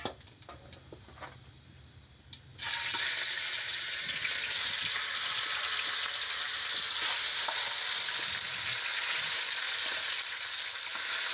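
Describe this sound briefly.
A few light clinks of a spoon against an aluminium pot.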